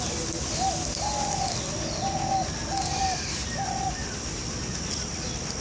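A dove cooing in the background, a run of about five short, even coo notes between one and four seconds in.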